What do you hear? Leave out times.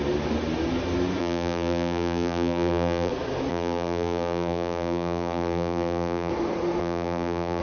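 Merseyrail Class 507 electric train pulling out of an underground platform. Its traction motors whine, rising in pitch as it gathers speed, over the rumble of wheels on rail.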